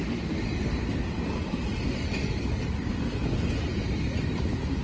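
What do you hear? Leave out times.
Intermodal well cars of a CSX freight train rolling past: a steady heavy rumble and clatter of steel wheels on the rails.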